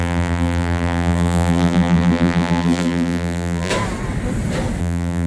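Vehicle engine running with a steady low rumble, a rapid pulsing hum swelling about two seconds in.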